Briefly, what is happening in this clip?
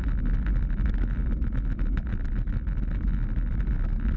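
Steady wind buffeting and road rumble picked up by a bicycle-mounted camera as the bike rolls along rough, patched asphalt, deep and unbroken throughout.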